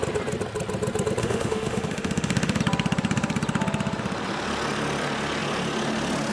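Small motorboat engine puttering past with a rapid, even firing beat. It is loudest about two to three seconds in, then settles into a steadier drone as the boat moves off.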